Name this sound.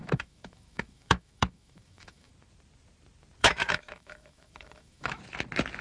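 knocking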